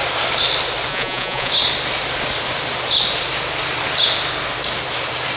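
A short, high call repeating about once a second over a loud, steady hiss, like a bird calling.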